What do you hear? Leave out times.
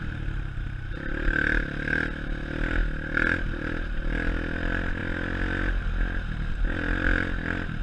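Honda CRF150F's single-cylinder four-stroke engine being ridden on a dirt trail, revving up and easing off again and again as the rider works the throttle and gears. The bike's chassis rattles over the bumpy ground.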